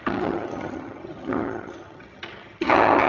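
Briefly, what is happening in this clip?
Hammer blows on a wooden boat hull under construction.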